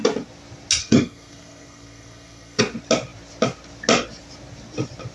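Ground wire and hand tools being worked into the terminal of a metal breaker disconnect box: about a dozen sharp, irregular clicks and taps, with a pause of over a second near the middle.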